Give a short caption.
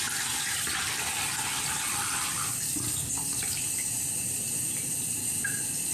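Tap water running steadily into a sink while a face mask is rinsed off with the hands.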